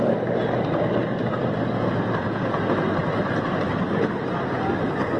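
Miniature park train running along its track, heard from an open passenger car: a steady, even running noise of the wheels and train.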